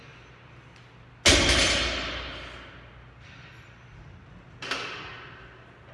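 A heavily loaded barbell with bumper plates set down on the floor: one loud thud with the plates and bar rattling and ringing as it dies away over about a second. A second, lighter knock of the bar follows about three seconds later.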